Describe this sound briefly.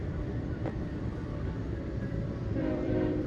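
Steady low rumble of wind and open water.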